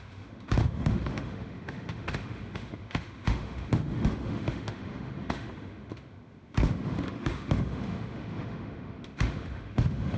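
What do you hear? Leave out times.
Aerial fireworks display.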